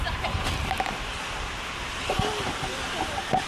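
Outdoor crowd ambience on a busy walkway: faint chatter of passers-by over a steady background, with a few light clicks and one sharp click near the end.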